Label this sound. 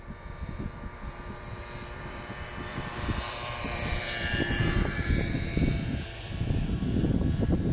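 wind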